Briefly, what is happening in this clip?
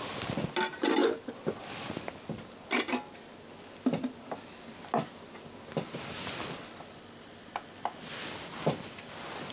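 Handling clicks and knocks from a top-loading CD transport: the disc clamp set down onto the disc and the heavy sliding lid drawn shut, with a few soft sliding sounds between the clicks.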